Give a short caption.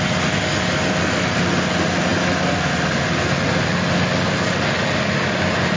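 Antique farm tractor engine running steadily at low speed, with no revving.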